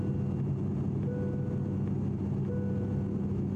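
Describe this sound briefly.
Cabin drone of an ATR 42-600 turboprop in flight, heard beside the propeller: a steady low hum of the propellers and engines over a rushing noise.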